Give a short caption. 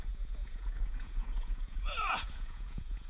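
Steady low rumble of wind and water around a small open outboard motorboat at sea.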